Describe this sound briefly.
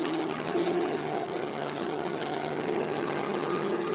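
Old tractor's engine running while the tractor drives along a dirt road, heard from the driver's seat, with a steady rattle. Its pitch drifts slowly up and down as the engine speed changes a little.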